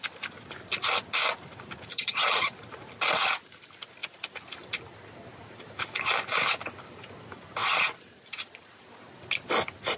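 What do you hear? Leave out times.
Instant ramen noodles being slurped off chopsticks: a series of short noisy slurps, many in quick pairs, with brief pauses between mouthfuls.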